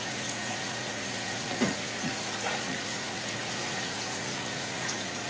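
Steady hum of aquarium filtration pumps with running water, with one sharp knock about one and a half seconds in and two lighter ones just after, as a magnetic algae cleaner is handled against the tank glass.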